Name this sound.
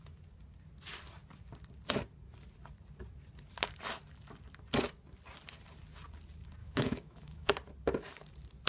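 slime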